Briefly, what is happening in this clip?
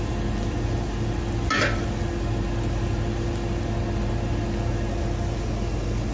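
Flatbread cooking on a hot griddle, a quiet steady sizzle over a constant hum.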